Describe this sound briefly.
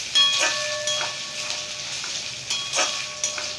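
Onions and ginger-garlic paste sizzling in hot oil in a steel kadhai, the sizzle slowly fading. Several sharp metal clanks ring out over it.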